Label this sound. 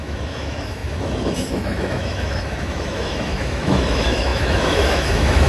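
freight train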